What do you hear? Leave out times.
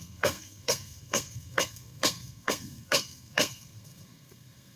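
Thin, fully hardened 1.5 mm steel cleaver of Vietnamese style chopping into a hard, dry branch.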